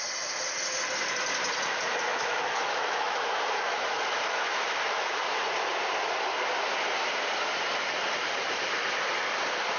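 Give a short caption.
A freight train of empty double-deck car-transporter wagons, hauled by an electric locomotive, passing close by: steel wheels running on the rails.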